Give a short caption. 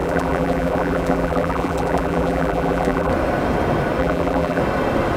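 Steady road and engine noise heard inside the cab of a Ford F-150 pickup driving on a snowy road.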